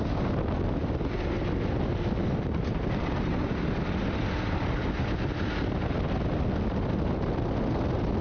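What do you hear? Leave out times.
Ford Crown Victoria dirt-track race car's 4.6-litre V8 running hard at racing speed, heard from inside the stripped cabin as a dense, steady engine drone.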